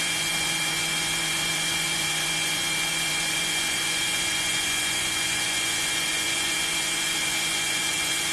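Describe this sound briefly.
Radio-controlled scale model helicopter's motor and rotor drive running at constant speed, heard from inside its fuselage: a loud, steady high whine over a lower hum, unchanging in pitch.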